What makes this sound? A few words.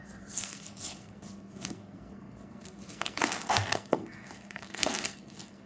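plastic wrap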